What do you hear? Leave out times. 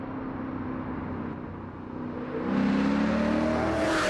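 2012 Ford Mustang GT's 5.0 Coyote V8, loud and catless through Borla XR-1 long-tube headers, an off-road X-pipe and ATAK axle-back with the resonator deleted, accelerating hard past and revving, its pitch rising through the gears and dropping away. Several pass-bys are spliced together.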